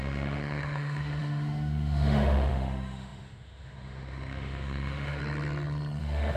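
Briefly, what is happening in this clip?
Radio-controlled helicopter flying aerobatic manoeuvres.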